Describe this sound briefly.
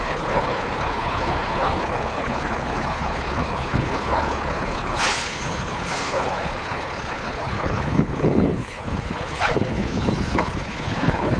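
Heavy vehicle engines running amid road traffic noise.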